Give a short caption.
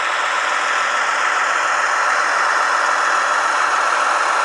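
Kaluga diesel shunting locomotive engine running and growing louder.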